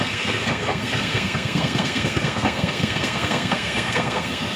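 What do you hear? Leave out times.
LHB passenger coaches of an express train rolling past: a steady, loud rumble of steel wheels on rail with rapid clickety-clack over the rail joints.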